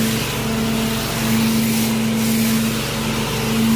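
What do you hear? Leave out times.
Carpet-cleaning extraction machine running, its vacuum motor giving a steady humming drone with hiss.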